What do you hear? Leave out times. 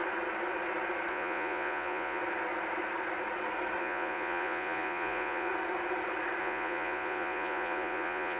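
A small motor whirring steadily at an even pitch.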